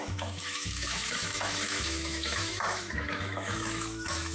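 Sliced shallots, curry leaves and green chillies sizzling in hot oil in a metal kadai. A metal spatula stirs them, scraping and clinking against the pan several times, with one sharp scrape about three seconds in.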